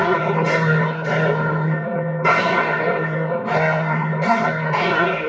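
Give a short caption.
Large church bells of the Dom Tower in Utrecht swing-ringing together at close range inside the bell chamber.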